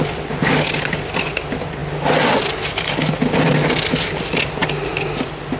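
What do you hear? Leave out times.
A hand scooping and crushing thick, soft freezer frost: crunchy scrapes and crackles.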